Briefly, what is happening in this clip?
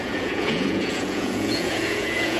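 Radio-controlled Tiger I tank model running on its tracks across grass and flagstones: a continuous whir of the drive motors and gearboxes with the tracks clattering, the pitch shifting as it moves.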